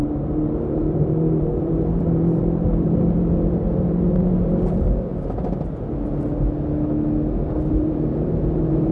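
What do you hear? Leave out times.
Hyundai Veloster N's 2.0-litre turbocharged four-cylinder engine and exhaust, heard from inside the cabin while cruising.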